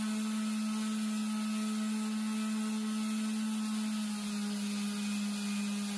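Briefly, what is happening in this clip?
Electric random orbital sander running on a rough-cut wooden slab, a steady motor hum with the rasp of sandpaper on wood.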